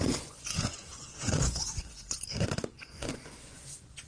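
A person's mouth noises close to a microphone: a handful of short, irregular sounds, loudest near the start and growing fainter.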